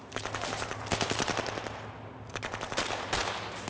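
Automatic gunfire in rapid bursts of many shots, with a short lull about two seconds in, over a steady low hum.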